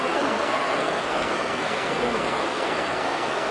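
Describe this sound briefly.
Steady rain falling, an even hiss with no pitch to it, broken by two brief silences where the footage is cut.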